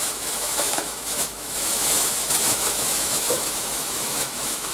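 Rustling and handling noise, an uneven hiss that swells and fades with a few faint clicks, as leftover air-drying modelling clay is wrapped up and closed away to keep it from drying out.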